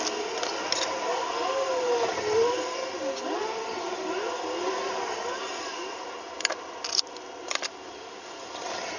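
A woman humming a wandering, sliding tune to herself, with a few sharp clicks of makeup handling, twice near the start and a cluster about two-thirds of the way through.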